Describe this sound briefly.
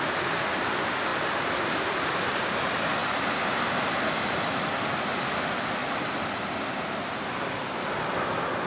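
Ocean surf breaking and washing up over the sand: a steady rush that swells and eases slowly with the waves.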